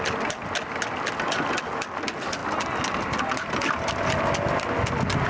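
A trotting horse's hooves clip-clopping on a paved road in a quick, even rhythm.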